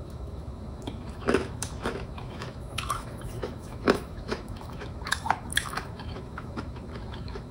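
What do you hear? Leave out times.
Close-miked eating of KFC fried chicken: faint, irregular small crunches and mouth clicks of biting and chewing.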